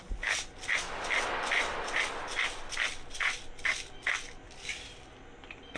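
Salt shaker shaken over a steak: about ten rattling shakes, roughly two and a half a second, each a burst of salt grains striking inside the shaker. A few faint clicks follow near the end as the shaker is handled.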